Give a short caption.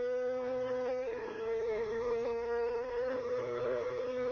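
BMW S1000RR's 999cc inline-four at full throttle, its exhaust note rising steadily in pitch through the gears. The pitch dips briefly at each upshift.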